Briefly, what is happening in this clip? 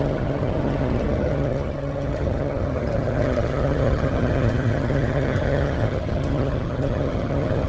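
BMW GS Adventure motorcycle running at road speed, with heavy wind rush on the microphone.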